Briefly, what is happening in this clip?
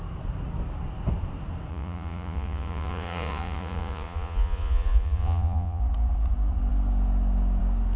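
Mazda RX-7 FD3S's twin-rotor 13B-REW rotary engine idling steadily at about 1,000 rpm, running normally on the stock ECU after its wiring was repaired.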